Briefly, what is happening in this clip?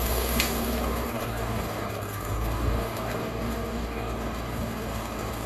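Diesel engine of a 1979 International TD8G crawler dozer running in a steady low drone.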